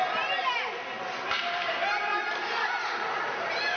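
Spectators' indistinct voices and calls at an ice hockey rink, with one sharp knock about one and a half seconds in.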